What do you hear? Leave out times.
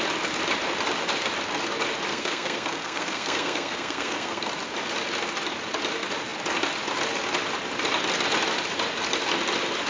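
Hard rain pattering steadily on a skylight window, a dense, unbroken drumming of drops on the pane.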